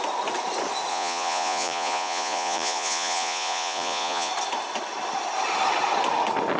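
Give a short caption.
A narrow-gauge passenger train headed by a double Fairlie steam locomotive running past at close range.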